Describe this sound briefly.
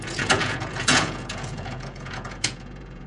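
Metal coins clinking and clattering inside a coin-pusher arcade machine: several sharp clicks at irregular intervals over a low steady hum.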